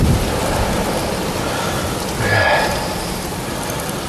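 Wind and blowing snow on the microphone, a steady hiss, with a brief louder sound about two and a half seconds in.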